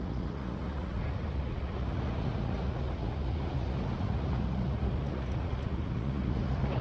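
Wind buffeting the microphone of a rider moving along a road, over the steady running noise of the vehicle. A steady rush, heaviest in the low end, dipping briefly near the end.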